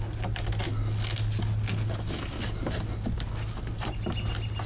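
Light, irregular clicks and rustles of a nylon Velcro strap and plastic windshield clip being handled and fed through, over a steady low hum.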